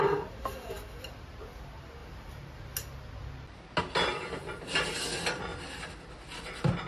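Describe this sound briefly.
Ceramic plates and bowls clinking and scraping as they are picked up and stacked onto a cabinet shelf.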